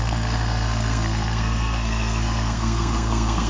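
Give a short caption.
Kubota MU4501 tractor's diesel engine running steadily under load, driving a PTO rotary tiller through dry soil.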